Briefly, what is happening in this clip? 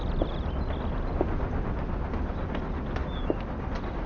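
Crickets chirping in a steady, rapid pulse, with a few faint clicks.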